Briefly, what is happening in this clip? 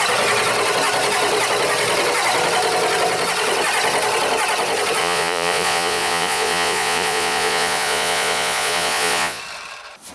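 Naturally aspirated 7.3 IDI International Harvester diesel in a 1990 Ford F-Super Duty being cranked over at length and slow to fire: a hard start that the owner counts as a sign of a dying injection pump.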